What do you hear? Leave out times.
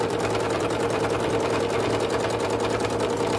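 Domestic sewing machine running fast and steady, needle stitching in free-motion thread painting.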